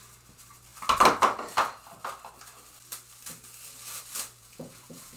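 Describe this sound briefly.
Blue painter's tape with an attached plastic masking drape being handled and pulled off the roll.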